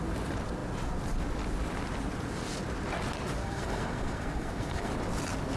berlin: friedelstraße - the city, the country & me: motorbike cover
motorbike cover flapping in the wind
the city, the country & me: february 1, 2013
Berlin, Deutschland, European Union, 1 February 2013, 02:54